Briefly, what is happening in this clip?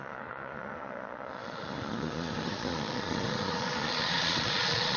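Twin jet engines of a Sukhoi Superjet 100 taxiing close by: a steady roar and hiss with a held whine.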